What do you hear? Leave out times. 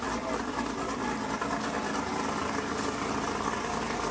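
Sixth-generation Chevrolet Camaro's engine idling steadily, without revving.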